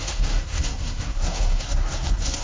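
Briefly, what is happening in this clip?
Paint roller loaded with liquid waterproofing membrane being worked back and forth over a shower floor, a repeated scratchy rubbing of the nap on the rough surface.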